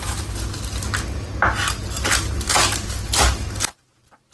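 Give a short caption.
Chef's knife chopping fresh cilantro on a wooden cutting board.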